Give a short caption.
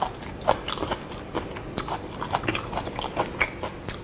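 A person slurping instant black-bean noodles into the mouth in loud, noisy pulls.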